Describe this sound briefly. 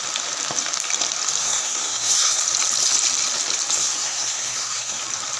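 Marinated chicken pieces deep-frying in hot oil: a dense sizzle full of small crackles.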